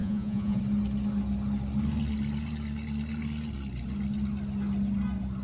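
Vehicle engine idling, a steady low drone that dips briefly about three and a half seconds in.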